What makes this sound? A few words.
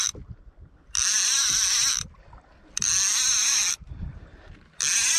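fishing reel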